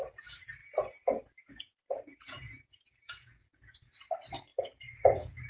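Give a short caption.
Vegetables and long beans (sitaw) being dropped by hand and tipped from a plastic colander into an aluminium pot, giving scattered light knocks, taps and rustles at irregular intervals.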